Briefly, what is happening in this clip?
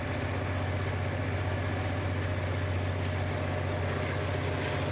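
Several diesel locomotives at the head of a container freight train, their engines running as the train approaches.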